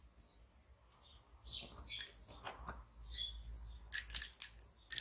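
Lace bobbins clicking against one another as pairs are crossed and twisted in bobbin lace, with scattered light clicks and a quick cluster of sharper clacks about four seconds in and again near the end.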